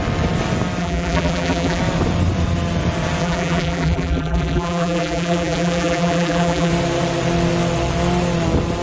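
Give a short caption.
A DJI Phantom FC40 quadcopter's motors and propellers whirring, heard from its onboard camera, several tones drifting up and down in pitch as it manoeuvres. Wind rumbles on the microphone through the first two thirds, and a steady high-pitched whine sits on top throughout.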